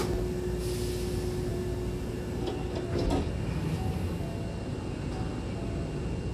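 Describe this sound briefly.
Hankyu train's double sliding doors closing.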